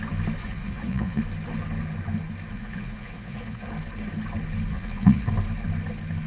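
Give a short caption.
Wind rumbling on the microphone of an onboard camera on a small racing keelboat under sail, with water rushing along the hull.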